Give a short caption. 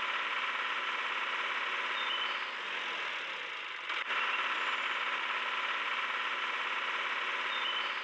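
A motor running steadily.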